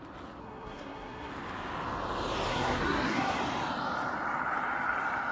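Road traffic: a vehicle passing on the road, its tyre and engine noise swelling to a peak about halfway through and then easing off.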